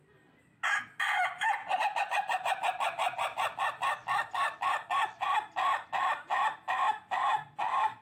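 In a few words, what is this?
rooster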